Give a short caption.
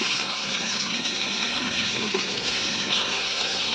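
Egg patties shallow-frying in hot mustard oil in a kadai: a steady sizzle, with a spatula scraping and tapping against the pan as they are turned.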